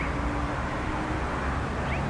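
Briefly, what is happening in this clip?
Diesel freight locomotives idling with a steady low hum. A few faint, short high chirps sound over it.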